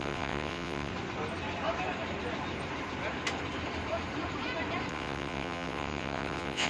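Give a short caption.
Cabin sound of an Ashok Leyland MSRTC bus: the diesel engine running, with voices in the background.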